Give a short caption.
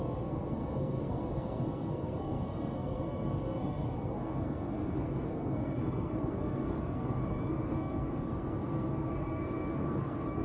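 Cabin noise of a Boeing 737 MAX 8 in the climb, heard from a window seat by the wing: the steady rush of its CFM LEAP-1B engines and the air outside, with a faint whine that slowly rises in pitch.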